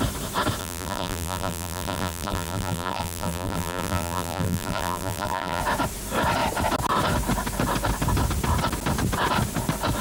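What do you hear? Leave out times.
Grey wolf panting rapidly.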